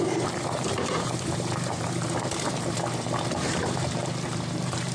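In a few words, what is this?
boiling pot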